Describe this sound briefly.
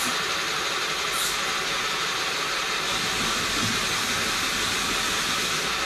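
Lego pneumatic container crane at work: a steady hiss, broken by short sharp hisses of air several times.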